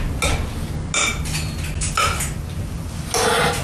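A large spoon clinking against a glass bowl while stirring fruit salad, four sharp clinks about a second apart.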